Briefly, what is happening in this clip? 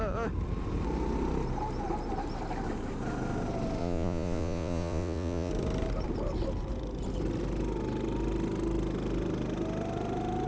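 Go-kart engine running flat out from the driver's seat, its note rising and falling with the kart's speed through the corners.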